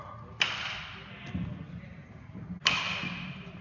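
Two sharp cracks about two seconds apart, the second the louder, each echoing on through a large indoor turf hall: baseballs being struck during fielding practice.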